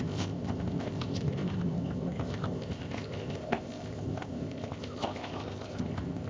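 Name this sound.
motor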